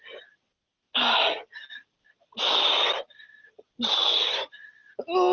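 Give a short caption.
A woman breathing hard from exertion while pressing a tyre overhead.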